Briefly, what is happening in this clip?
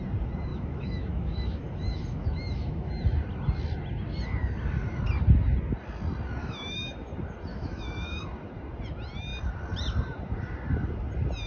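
Birds calling at a lakeside: many short, repeated arched chirps and some harsher calls, over a low, steady rush of wind and water.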